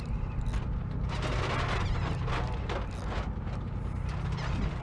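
Steady low rumble of a fishing boat's engine at sea, with rushing wind and water noise that swells between about one and three and a half seconds in.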